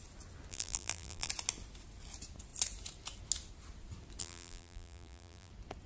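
Thin paper backing of a temporary tattoo handled and peeled close to the microphone: a quick run of crisp crinkles and clicks in the first half, then a few more scattered ones.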